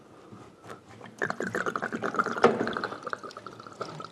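Engine coolant gushing out of a just-disconnected radiator hose and splashing onto the car's metal floor pan. It starts suddenly about one and a half seconds in and then thins to a dribbling patter.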